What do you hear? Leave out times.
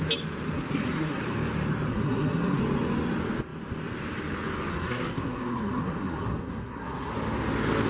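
Diesel coach buses running past on the road, with the engine note rising and falling, among passing cars and motorcycles.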